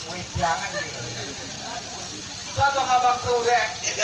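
Performers' voices through a stage public-address system, loudest and most drawn-out about three seconds in, with a few short low thumps underneath.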